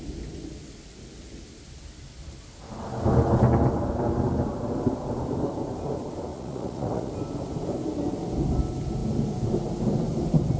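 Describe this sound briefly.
Thunder during a summer thunderstorm.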